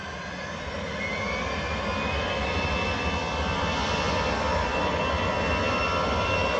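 Airbus A320's CFM56 turbofan engines spooling up: a whine that rises in pitch over the first two or three seconds and then holds steady over a low jet rumble, growing louder.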